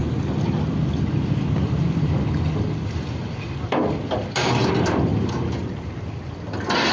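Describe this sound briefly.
Steady low rumble aboard a river car ferry.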